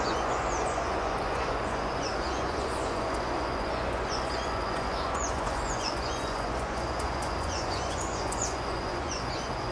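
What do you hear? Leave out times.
Outdoor background hiss with many short, thin, high-pitched chirps of small birds scattered throughout.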